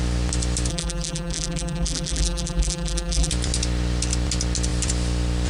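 Computer keyboard being typed on, a quick, irregular run of faint key clicks as a word is typed in, over a steady low hum.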